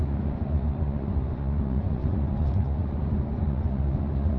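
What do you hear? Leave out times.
Steady cabin drone of a V/Line Speedlink coach cruising at highway speed, heard from inside: engine hum and tyre noise, with a few faint clicks or rattles.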